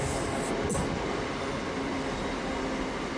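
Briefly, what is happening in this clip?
Train running through a railway station: a steady rumble.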